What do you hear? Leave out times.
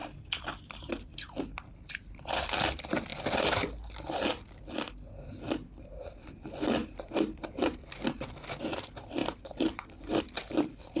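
Hard crunches of a person biting off and chewing buckwheat ice chunks.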